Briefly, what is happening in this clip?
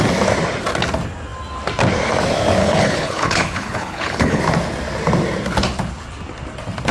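Skateboard wheels rolling over concrete and ramps, broken by several sharp clacks of the board and trucks hitting the coping and the ground.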